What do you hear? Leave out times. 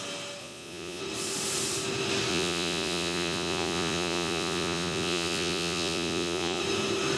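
Automated woodworking machinery running continuously, a steady mechanical hum with intermittent whining tones.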